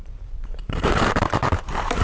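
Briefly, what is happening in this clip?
Close-miked biting and chewing of a block of frozen pink ice cake: dense, crackling crunches of ice breaking between the teeth.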